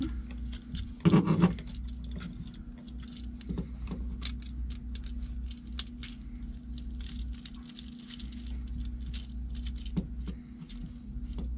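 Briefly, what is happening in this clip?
Light metallic clicks and clinks from a screwdriver working the terminal screws of a 20 amp electrical receptacle and the wires being moved between them, over a steady low hum.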